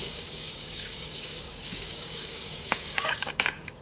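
Tap water running into a bathroom sink, a steady hiss that cuts off about three and a half seconds in, with a few light clicks near the end.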